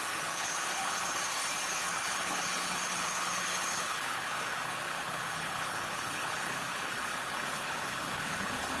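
A concrete mixer truck's diesel engine runs steadily. Over it, the high whine of a hand-held flexible-shaft concrete vibrator's motor cuts off about halfway through.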